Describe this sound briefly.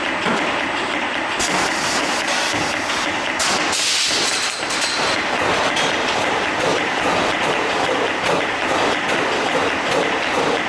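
Laub/Hunt inline filling machine running: its conveyor and pneumatic filling heads make a continuous clatter of rapid clicks and knocks.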